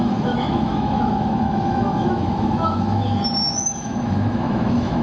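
Cabin noise inside a Tokaido Shinkansen Nozomi running at speed: a steady rumble of wheels and air, with a brief high squeal about three and a half seconds in.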